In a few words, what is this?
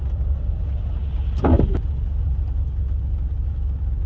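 car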